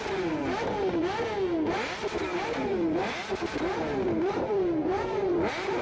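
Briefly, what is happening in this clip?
Sport motorcycle engines revved again and again.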